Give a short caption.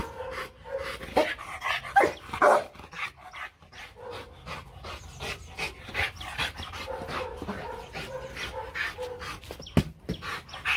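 Adult Rottweiler panting quickly and rhythmically with its tongue out.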